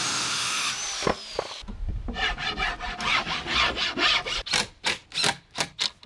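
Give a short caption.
Corded circular saw cutting through 3/4-inch plywood.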